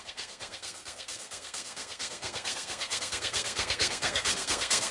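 A fast, even rhythm of hissing, noisy pulses, about six a second, swelling steadily louder.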